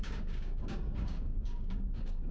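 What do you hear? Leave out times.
Car tyres rolling slowly over a ferry ramp's steel grating and plate joints, heard from inside the car.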